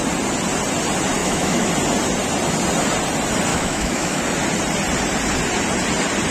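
Fast mountain river rushing over boulders in white-water rapids: a steady, loud rush of water.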